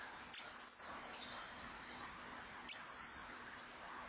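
Common kingfisher calls: two loud, shrill, high whistles about two and a half seconds apart, each a short note followed at once by a longer one.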